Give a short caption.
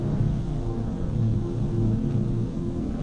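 Steady low rumbling hum of room background noise, even and unchanging throughout.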